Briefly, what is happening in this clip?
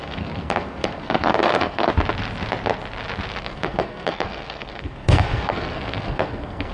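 Aerial fireworks display heard from a distance: a rapid, irregular string of sharp pops from bursting shells.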